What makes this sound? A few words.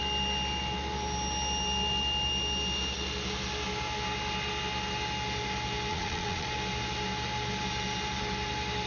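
table saw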